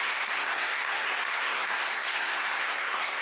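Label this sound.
audience applause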